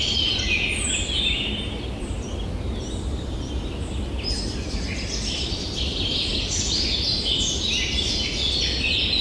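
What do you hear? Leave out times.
Forest ambience of many small birds chirping and calling in overlapping bouts, over a low steady rumble.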